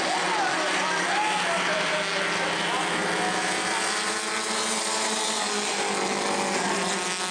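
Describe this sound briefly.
A pack of Bomber-class stock cars racing around an asphalt oval, several engines running together, their pitch rising and falling as the cars pass.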